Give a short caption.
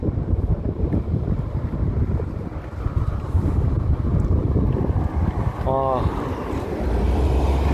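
Wind buffeting the camera microphone outdoors, a continuous low rumble.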